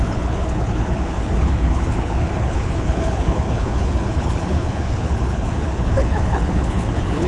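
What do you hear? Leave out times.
Steady street traffic noise: a constant low rumble with no breaks.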